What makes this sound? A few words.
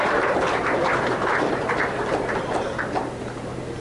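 applause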